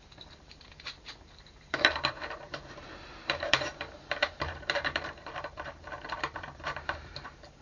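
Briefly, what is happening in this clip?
Small clicks and taps of 3D-printed plastic parts being handled and fitted together against a hard countertop, coming in irregular clusters.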